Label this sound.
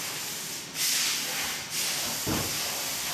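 compressed air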